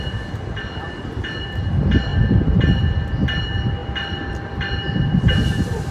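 A train's bell ringing steadily, about one and a half strokes a second, over the low rumble of a train at the platform. A hiss of air comes in near the end.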